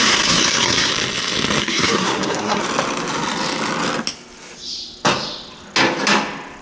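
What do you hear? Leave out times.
Oxy-acetylene torch flame hissing steadily while heating through sheet metal for a plug weld.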